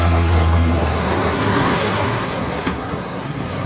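A car engine running with a steady low hum, amid road traffic noise.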